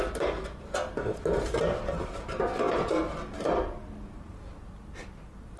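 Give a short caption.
Thin wooden board and small wooden box being handled: irregular knocks, taps and scrapes of wood on wood as the board is pushed into the box and worked back out.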